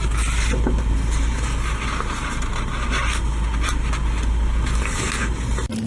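Sheet of printed adhesive sticker paper being handled on cardboard: paper rustling and crinkling as the corner is bent to start peeling off the backing, with one sharp click about five seconds in, over a low steady hum.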